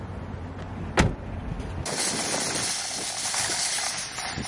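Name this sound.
shopping cart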